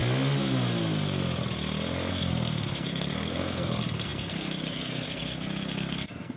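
Small single-cylinder four-stroke go-kart engine running, its throttle blipped twice so the pitch rises and falls, then settling back to a steady idle.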